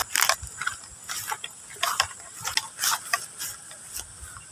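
Footsteps on grass: soft, irregular scuffs and crunches about every half second that thin out and stop near the end.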